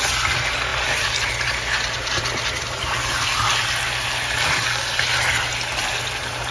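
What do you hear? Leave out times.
Chicken pieces frying in oil in a pan: a steady sizzle, with a low steady hum underneath.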